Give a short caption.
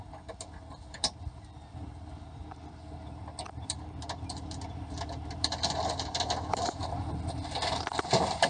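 A vehicle engine idling steadily under scattered sharp knocks.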